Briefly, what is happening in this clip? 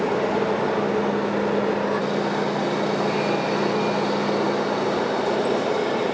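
Steady din of a busy exhibition hall.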